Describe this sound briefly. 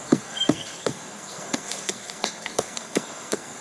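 Small hand pick chopping into dry forest soil.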